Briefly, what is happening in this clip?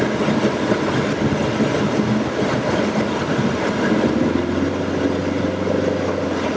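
In-cabin driving noise of a 2015 Ford Mustang EcoBoost with the windows up and the air conditioning running: steady road and tyre noise over the 2.3-litre turbocharged four-cylinder's low hum.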